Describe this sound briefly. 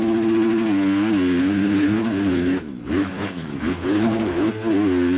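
Dirt bike engine revving up and down over and over as the rider works the throttle and gears along the trail, heard from on the bike.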